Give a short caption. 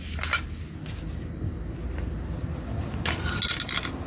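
Metal parts of a Porsche 996 Turbo rear-spoiler actuator (aluminium housing, screw drive and motor) clicking and clinking as they are handled and fitted together by hand.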